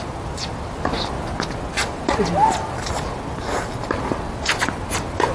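Tennis rally on a hard court: two sharp racket-on-ball strikes about three seconds apart, the loudest sounds, with fainter ball bounces, distant hits and footsteps in between.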